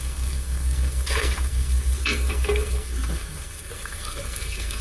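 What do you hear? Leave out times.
Red chile sauce sizzling in a frying pan on the stove.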